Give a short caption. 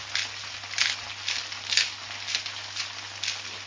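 Cod pieces frying in oil in a pan: a steady sizzle broken by frequent irregular crackles and pops of spitting oil.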